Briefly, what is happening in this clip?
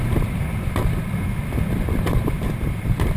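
Wind buffeting the camera microphone during a parachute descent under an open canopy: a steady low rumble, with a couple of sharp clicks.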